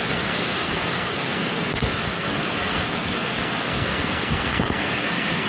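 Steady rush of water pouring over a low weir and churning below it, with a sharp click about two seconds in and two more close together near the end.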